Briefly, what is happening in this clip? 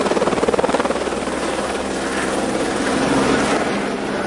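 Helicopter lifting off and climbing away.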